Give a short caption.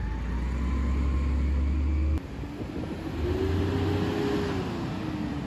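Automated side-loader garbage trucks at work: the diesel engine revs up and down, the hydraulic lift arm whines rising and falling as it raises and dumps a cart, a couple of sharp knocks ring out, and air brakes hiss.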